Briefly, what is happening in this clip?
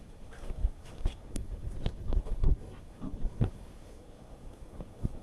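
Clip-on lapel microphone being handled: a run of irregular knocks, scrapes and rustles as it is unclipped from one shirt and clipped onto another.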